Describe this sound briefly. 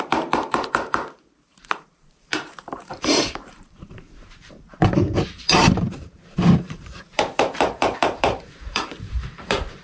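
Batter being beaten by hand in a metal bowl.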